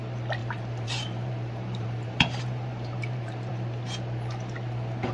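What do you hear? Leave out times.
Metal ladle stirring and scooping thick dal in an enamel pot.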